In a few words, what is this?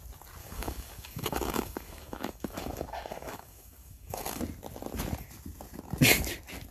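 footsteps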